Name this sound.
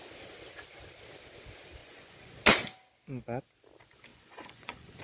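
air rifle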